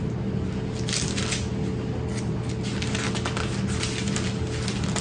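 Bible pages being leafed through: several brief, soft paper rustles over a faint steady hum.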